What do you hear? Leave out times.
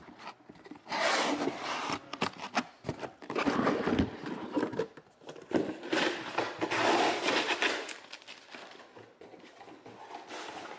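A taped cardboard shipping case being ripped open by hand: cardboard and packing tape tearing and scraping in several long rasps, mixed with irregular knocks and rustling as the shrink-wrapped card boxes inside are handled and slid out.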